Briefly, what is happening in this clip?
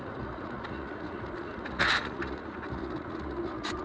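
Steady road and engine noise inside a car driving at highway speed, picked up by the dashcam's microphone, with light clicks and rattles throughout.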